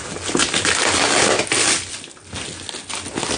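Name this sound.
plastic bag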